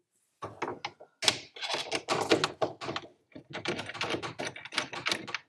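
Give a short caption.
Rapid clicking, knocking and clattering of tools and metal fittings, in two spells, as nuts are worked off the studs that hold a kit car's aluminium dash former in place.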